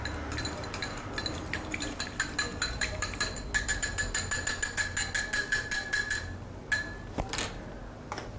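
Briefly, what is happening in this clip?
Wire whisk beating an egg in a small ceramic bowl.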